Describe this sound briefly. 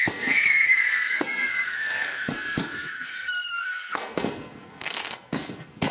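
Consumer aerial fireworks going off.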